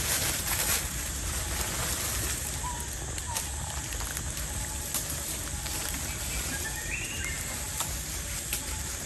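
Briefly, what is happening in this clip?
Long-tailed macaques scampering and tussling on dry leaf litter.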